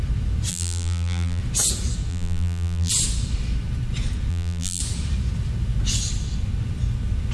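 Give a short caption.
Sharp hissing breaths forced out through the teeth.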